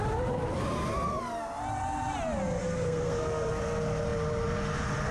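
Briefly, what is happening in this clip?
Armattan Rooster racing quadcopter's brushless motors and propellers whining as heard from its onboard camera. The pitch rises and falls continuously with the throttle, over a steady low rumble.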